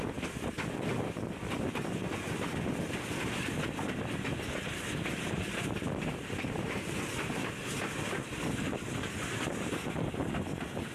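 Steam-hauled train running along the line, heard from an open carriage window: a steady rumble of wheels on the track, with wind buffeting the microphone.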